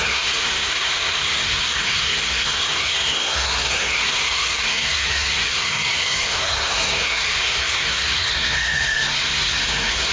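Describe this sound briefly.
Corded electric drill boring a long bit into a turned block of wood, its motor whine wavering up and down in pitch as the load on the bit changes.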